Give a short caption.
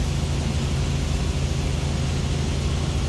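Helicopter in flight, heard from on board: the rotor and engine make a loud, steady low hum over a rumble.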